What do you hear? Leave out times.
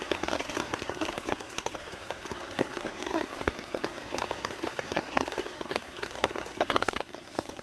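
Heavy rain falling on a tarp shelter, many separate drops hitting close by over a steady hiss.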